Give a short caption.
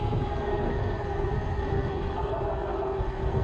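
Whine of a 6000 W, 72 V electric hub-drive mini bike motor under way, over wind and tyre rush at speed. The whine slowly falls in pitch.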